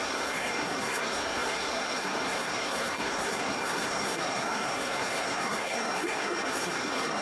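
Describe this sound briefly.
Upright vacuum cleaner running steadily, a constant whine with a thin high tone, its hose tool being worked over fabric couch cushions, with frequent small clicks.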